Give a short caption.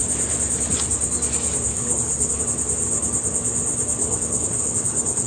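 Steady, high-pitched insect chorus, a continuous fast-pulsing trill, with a faint low hum beneath it.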